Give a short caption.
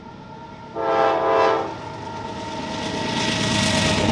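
A CSX diesel locomotive's air horn sounds four blasts, long, long, short, long: the grade-crossing signal.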